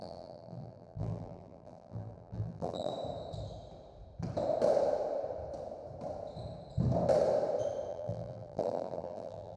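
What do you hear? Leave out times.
Racketball rally on a squash court.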